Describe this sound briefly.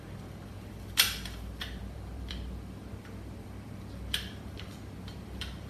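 A few sharp clicks and knocks from a Magura hydraulic rim brake being handled and unlatched at its lock so the brake can come off.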